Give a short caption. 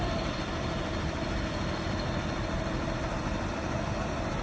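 School bus engine running steadily as the bus drives past.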